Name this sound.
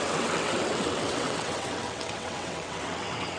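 ocean surf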